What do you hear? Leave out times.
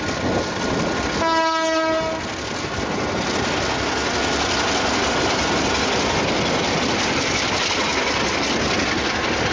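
Freight train rolling past, a continuous rumble and rattle of the wagons on the track.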